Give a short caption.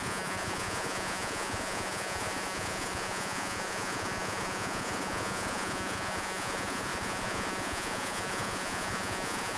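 Model jet's turbine engine heard from a camera mounted on the airframe in flight: a loud, steady rush of airflow and exhaust with a thin, high turbine whine that slowly drifts up and down in pitch as the throttle changes.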